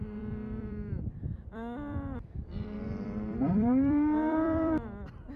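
Cow-like mooing: three moos, the last the longest and loudest, rising in pitch and cutting off abruptly.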